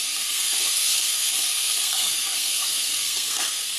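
Chopped onion, capsicum and tomato frying in a metal kadhai, a steady sizzling hiss as a metal spoon stirs them, with one light click about three and a half seconds in.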